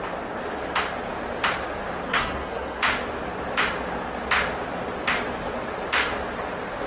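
Hand screwdriver driving a wood screw through a steel press-base foot into a tabletop, a faint sharp click with each turn of the wrist, about eight clicks at an even pace of a little more than one a second.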